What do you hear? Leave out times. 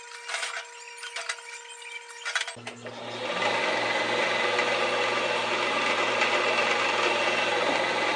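One sharp click of a centre punch marking a flat metal bar.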